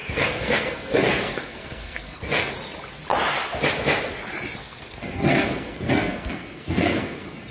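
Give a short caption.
People talking, the words unclear.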